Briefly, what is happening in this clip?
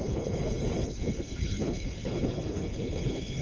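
Zipline trolley pulleys running fast along the steel cable with a steady high whine, over heavy wind rushing on the microphone.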